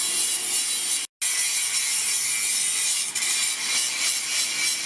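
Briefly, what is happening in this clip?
Hot forged steel, a tool made from an old file, hissing and sizzling as it is quenched in a water trough.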